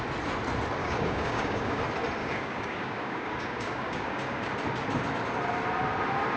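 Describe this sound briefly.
Interior running noise of a Tatra T3 tram on the move: a steady rumble of wheels and car body on the rails.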